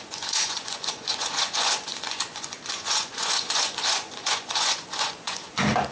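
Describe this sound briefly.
V-Cube 7 (7x7x7 puzzle cube) being turned fast: after a short pause, a long dense run of plastic clicking and clacking as the layers are twisted. It ends in one loud thud as the finished cube is set down on the wooden table.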